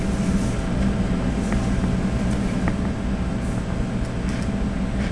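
Commercial kitchen exhaust hood fan running steadily with a low hum. Faint clicks and a few short hisses come from tongs moving kielbasa on a grill.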